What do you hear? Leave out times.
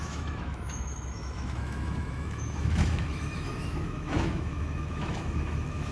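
Mack LR natural-gas garbage truck with an automated side arm.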